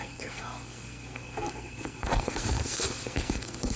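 A cardboard gift box handled close to the microphone: quiet at first, then from about halfway a series of soft knocks, taps and scrapes as the box is turned over in the hands.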